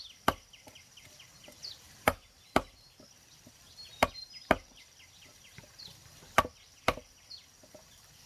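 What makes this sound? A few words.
chopping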